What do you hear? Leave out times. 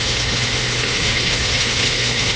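Crab rangoons being laid into hot oil in a cast iron skillet.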